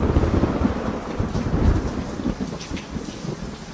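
Rolling thunder over steady rain, the rumble loudest in the first two seconds and slowly dying away.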